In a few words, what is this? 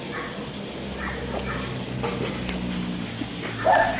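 dog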